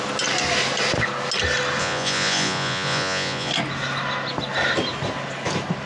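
A few sharp metal clicks and clinks of pliers and hand tools on a caravan wheel hub's bearing nut as the nut is set before the split pin goes in. A steady low hum runs underneath from about one and a half seconds in.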